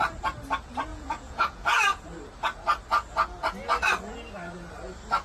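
Korean native chickens clucking in a quick run of short clucks, several a second, broken by a few longer, louder calls, the loudest near the end.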